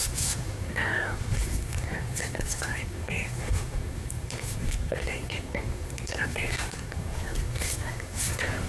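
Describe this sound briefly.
Close-up whispering into a foam-covered microphone, broken by many sharp clicks and taps, ASMR-style.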